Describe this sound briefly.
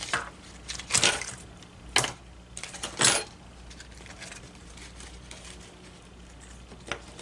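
Hands handling craft pieces on a cutting mat, picking up and setting down a wooden clothespin and a clear plastic holder.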